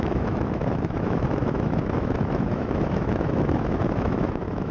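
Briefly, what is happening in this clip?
Wind buffeting the microphone of a camera mounted on the outside of a moving car, mixed with road and tyre noise: a loud, steady rush with no breaks.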